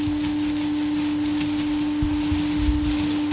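A steady hum held on one pitch, with a few soft low thumps in the last second and a half.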